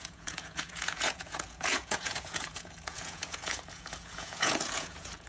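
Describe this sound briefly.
A yellow mailer envelope being torn open by hand: steady crinkling and ripping.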